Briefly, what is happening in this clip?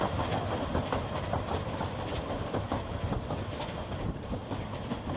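Narrow-gauge steam train running, heard from an open coach window: steady clatter of the carriage wheels over the rail joints with the working locomotive ahead.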